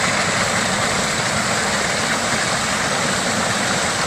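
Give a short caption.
Small waterfall spilling over rocks into a pool: a steady, even splashing rush of water.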